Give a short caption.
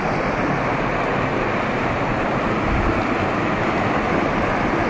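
A fast mountain river rushing over rocks in shallow rapids.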